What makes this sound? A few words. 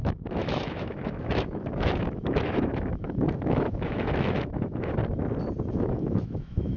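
horse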